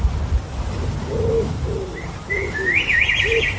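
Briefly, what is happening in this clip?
Birds singing, faint.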